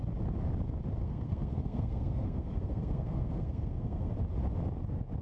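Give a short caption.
Wind rushing over a helmet-mounted action camera's microphone on a moving motorcycle: a steady low rumble of wind buffeting and road noise.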